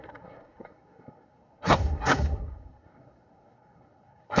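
Specna Arms G36 blowback electric airsoft rifle firing three short bursts close to the microphone: two in quick succession about two seconds in, and another near the end.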